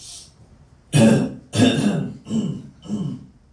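Someone clearing their throat and coughing: a short breath, then four short voiced bursts in the second half.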